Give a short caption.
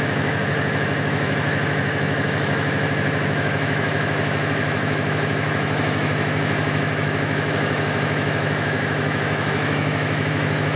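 Caterpillar diesel generator set running steadily at an even speed: a constant low engine drone with a steady higher whine above it.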